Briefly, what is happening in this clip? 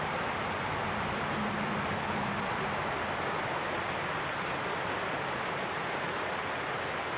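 Waterfall running: a steady, unbroken rush of falling water.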